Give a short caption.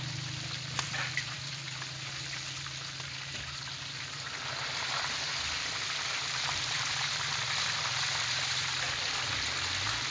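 Fish pieces deep-frying in a karahi of hot oil.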